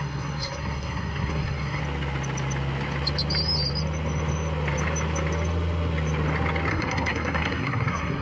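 Small crawler bulldozer's diesel engine running steadily under load as it pushes a heap of dirt, with a brief high squeal about three seconds in and rattling, crunching noise later on.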